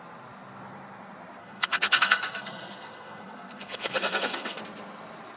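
A sword swung twice in test cuts at a target on a stand. Each cut is a brief, loud, rapidly pulsing whoosh; the first comes about one and a half seconds in and is the louder, the second about two seconds later.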